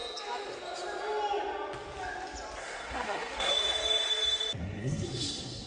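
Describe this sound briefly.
A basketball being dribbled and bounced on a hardwood court during play, with players' footfalls, echoing in a large gym.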